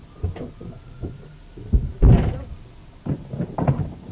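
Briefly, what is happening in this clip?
Dash-camera audio inside a pursuing patrol car: a thin rising whine.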